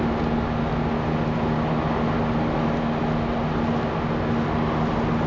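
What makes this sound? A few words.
motor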